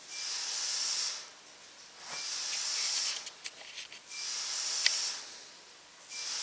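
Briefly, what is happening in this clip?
Ultrasonic sieve mesh, driven at about 37 kHz, hissing in pulses as it shakes granular material through the screen.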